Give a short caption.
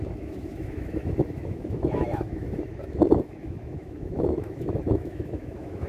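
Wind blowing on the microphone over a small boat on a river, steady throughout, with frequent short knocks and rustles as a nylon gill net is handled in the boat.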